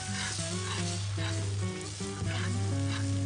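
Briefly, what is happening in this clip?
Beaten egg sizzling in a nonstick frying pan while a metal spoon stirs and scrapes it into scrambled egg.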